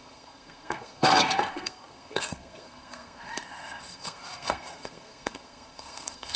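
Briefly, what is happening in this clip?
Cleaver chopping limes on a wooden chopping block: a series of sharp, irregularly spaced knocks.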